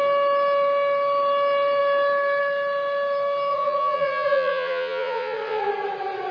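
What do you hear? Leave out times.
Civil defense siren sounding the nationwide 9:05 remembrance on 10 November.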